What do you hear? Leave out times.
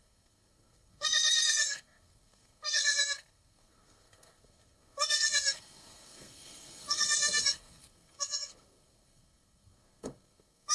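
Young lamb bleating repeatedly.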